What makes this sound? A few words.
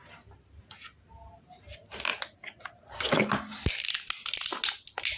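plastic wrap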